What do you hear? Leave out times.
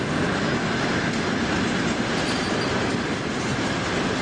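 A long freight train of railway tank cars rolling past close by: a steady rumble of steel wheels on rail with repeated clacks as the wheelsets cross rail joints.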